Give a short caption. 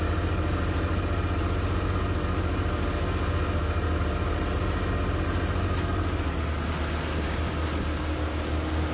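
40 hp outboard motor running steadily at cruising speed, driving a small fishing boat, with water rushing past the hull.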